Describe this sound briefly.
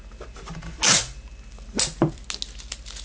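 A plastic honeycomb container being opened.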